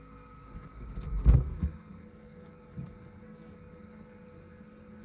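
Small computer fans, powered by a USB power bank, running inside a closed camper fridge: a steady hum made of a few constant tones. A single thump comes about one and a half seconds in.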